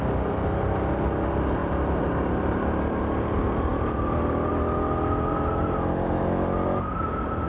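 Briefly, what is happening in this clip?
Bajaj Pulsar RS200's single-cylinder engine accelerating through the gears.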